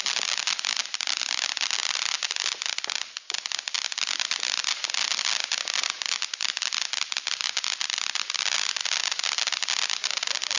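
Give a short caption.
Ground fountain fireworks spraying sparks with a dense, continuous crackling.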